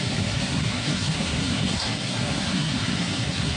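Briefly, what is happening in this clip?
A steady mechanical drone throughout, with a few faint light metal clicks as small engine valve parts are handled.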